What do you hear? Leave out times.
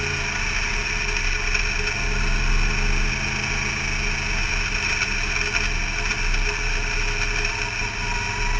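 Race car's engine heard from inside the cockpit, running steadily at low revs.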